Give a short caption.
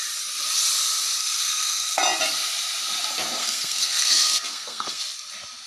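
Chicken pieces sizzling in hot oil and onions in an aluminium pressure cooker, stirred and scraped with a wooden spatula.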